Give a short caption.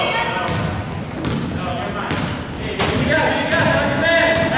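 Basketball bouncing on a hardwood gym floor as a player dribbles up the court, with many voices of players and spectators calling out and chattering around it in the large gym.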